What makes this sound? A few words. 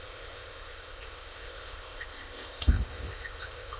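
hum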